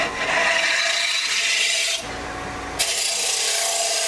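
Negative rake scraper shearing the outside of a monkey pod bowl spinning on a wood lathe: a steady scraping hiss. The hiss drops away for under a second a little past two seconds in, then comes back suddenly with a sharp click.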